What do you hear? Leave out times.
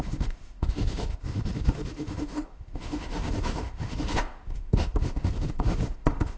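Marker drawing on a board.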